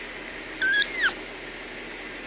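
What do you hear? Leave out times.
Three-week-old silver tabby kitten mewing.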